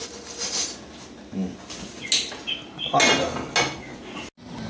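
A frying pan and spatula clattering and scraping against a china plate as a pancake is slid off onto the stack: a handful of short clinks and scrapes, the loudest a little after three seconds in. The sound cuts off abruptly near the end.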